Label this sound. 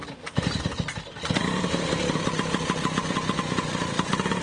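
motorcycle engine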